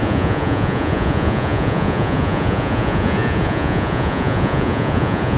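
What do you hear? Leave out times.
Flowing water rushing steadily: an even, unbroken wash of noise, heaviest in the low end.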